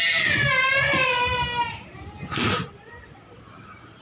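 A high-pitched, drawn-out cry lasting about two seconds, its pitch slowly falling, followed about two and a half seconds in by a short hissing burst.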